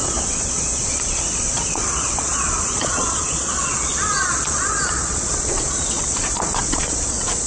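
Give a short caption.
Cicadas sounding in a steady, high-pitched summer chorus.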